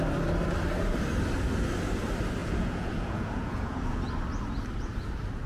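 Road traffic on a city street, a low rumble that slowly eases off, with a few short high chirps about three and a half to four and a half seconds in.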